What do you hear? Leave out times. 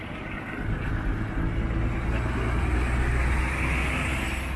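Road traffic with a steady low engine hum.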